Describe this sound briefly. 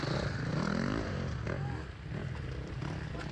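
Enduro motorcycle engines running and revving, the pitch rising and falling with the throttle.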